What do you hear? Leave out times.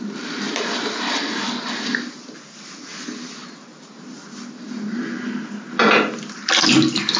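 Shaving brush working soap lather over a stubbly face: many quick, soft wet strokes with a faint crackle of bubbles.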